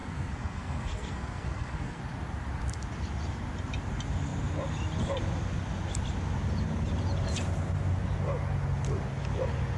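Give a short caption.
Steady low rumble of distant city traffic, with engine hums that rise and fall as vehicles pass.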